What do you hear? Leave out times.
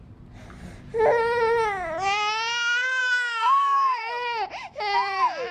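A toddler alternating between crying and laughing.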